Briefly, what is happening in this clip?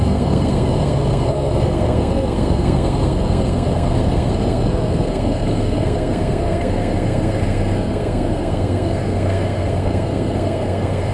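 Propeller-driven piston engine of a 1956 Cessna 172, a Continental O-300 six-cylinder, heard from inside the cockpit during approach and landing.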